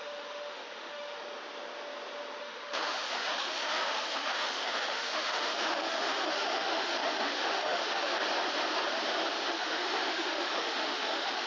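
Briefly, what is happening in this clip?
Total Wash rollover car wash gantry working over a van: water spray and rotating brushes make a dense, steady hiss.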